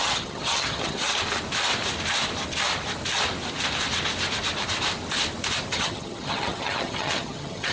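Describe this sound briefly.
Hands scrubbing a shampoo-lathered scalp and long hair.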